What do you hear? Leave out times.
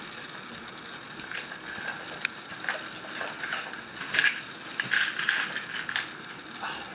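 Small objects handled at a table: scattered clicks, taps and rustles as small plastic containers and a fabric pouch are picked up and packed, over a steady low hiss.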